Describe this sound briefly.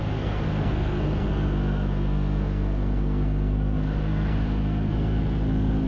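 Motorcycle engine accelerating through the gears.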